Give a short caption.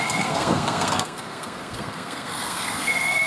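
Miniature live-steam locomotives sounding their steam whistles one after another.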